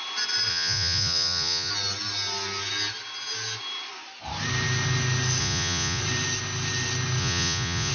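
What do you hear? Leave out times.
An abrasive cut-off disc on a grinder cuts into a copper tube.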